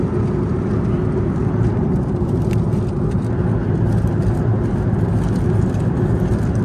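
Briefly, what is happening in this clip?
Steady cabin noise of a Boeing 737-900 airliner in cruise: a constant low drone of engines and rushing air, with a few faint clicks of the meal tray and wrappings being handled.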